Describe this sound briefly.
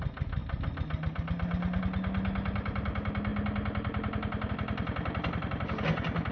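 Engine of a 1968 Smalley 5 Mk2 towable digger running steadily, its note rising and falling several times as the machine works its arm to walk itself along. A few sharp knocks come through.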